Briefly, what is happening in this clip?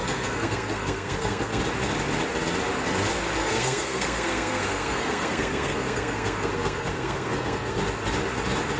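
Arctic Cat Pantera 550 cc two-stroke twin snowmobile engine idling, its speed drifting a little up and down.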